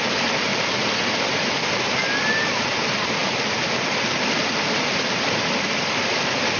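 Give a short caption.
Stream water rushing and splashing over boulders in a small cascade, a steady, unbroken sound.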